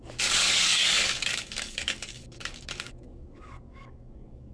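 Small metal pellets rattling as a handful is scooped and handled for loading into a toy pellet gun: a dense rattle lasting about a second, then scattered light clicks.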